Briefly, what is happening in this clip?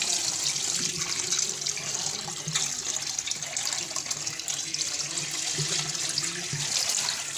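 Tap water running steadily into a steel bowl of raw chicken pieces as hands rinse and turn them, splashing, with a few small knocks against the bowl.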